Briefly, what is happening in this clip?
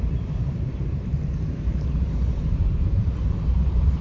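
Wind buffeting the microphone: a steady low rumble.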